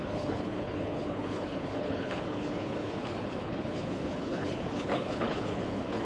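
Pedestrian street ambience: a steady rumbling, rattling noise with scattered small clicks and faint passing voices.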